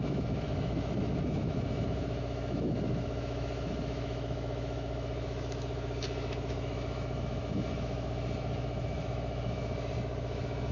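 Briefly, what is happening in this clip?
A steady engine-like hum holding several even tones.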